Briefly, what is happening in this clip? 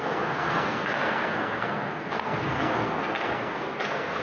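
Live ice hockey play in an arena: a steady din of the rink and spectators, broken several times by sharp knocks of sticks, puck and bodies hitting the boards.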